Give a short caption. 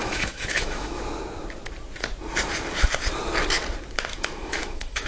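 Styrodur foam strips being handled and pressed together on a table: irregular scratchy rubbing with light clicks and taps of foam on foam.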